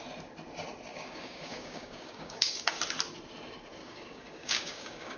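Craft knife scratching as it cuts away a laminate sheet along the edge of a glass cutting board on a cutting mat, with a few sharp clicks and scrapes about two and a half seconds in and again near the end.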